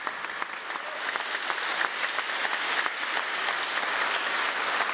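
A large congregation applauding together, a dense, steady clatter of many hands clapping that grows a little louder over the first couple of seconds and then holds.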